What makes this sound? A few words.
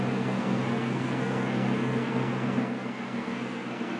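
boat engine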